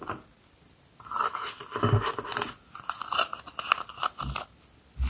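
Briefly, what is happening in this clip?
Handmade paper packets and folded paper cards being handled and opened: irregular paper rustling and crinkling in bursts, with short quiet gaps between.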